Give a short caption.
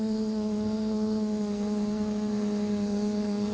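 Armattan FPV quadcopter's electric motors and propellers droning at a steady pitch in level cruise, as picked up by the camera on board, with a faint high whine above the hum.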